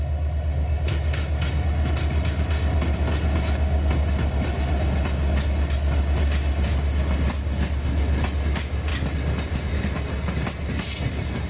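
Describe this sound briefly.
CFR class 64 GM diesel locomotive approaching with its engine growing louder.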